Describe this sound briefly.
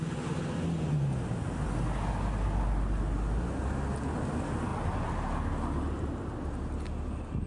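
Class 205 'Thumper' unit's English Electric four-cylinder diesel engine running, growing steadily louder.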